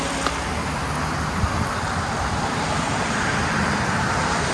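Steady road traffic noise from cars on the street alongside, with a low rumble and a small knock about one and a half seconds in.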